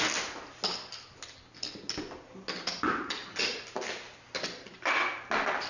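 Poker chips clicking and clacking as players stack and riffle them: a run of sharp, irregular clicks with a couple of longer rustling sweeps.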